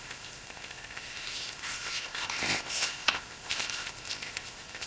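A picture book's paper page being turned by hand: a rustle and swish of paper about two seconds in, with a couple of light clicks as the page settles.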